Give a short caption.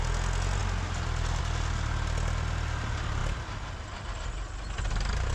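Farm tractor engine running, its speed rising and falling several times as it works.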